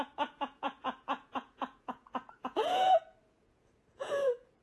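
A person giggling in a fast run of short 'ha' pulses, about six a second, breaking off into a longer rising squeal, then one short falling cry near the end.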